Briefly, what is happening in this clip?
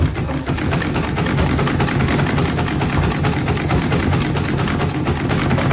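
Singer 66 treadle sewing machine stitching.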